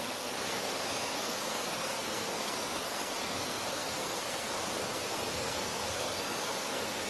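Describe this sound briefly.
Waterfall: water pouring over a rock lip and plunging into the gorge, a steady, unbroken rush.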